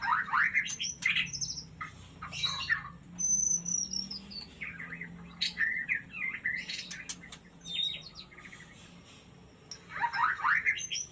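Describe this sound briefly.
White-rumped shama (murai batu) breeding-season calls, the kind keepers play to bring shamas into mating condition.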